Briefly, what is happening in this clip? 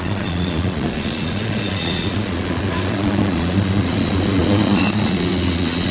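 Freight train tank cars rolling past on a curve, their steel wheels squealing on the rails in long high-pitched stretches over a low rumble of the cars.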